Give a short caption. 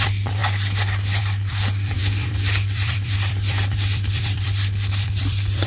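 Cardboard baseball cards being thumbed through by hand, one after another: a quick, irregular run of soft flicks and slides of card on card. A steady low hum sits underneath.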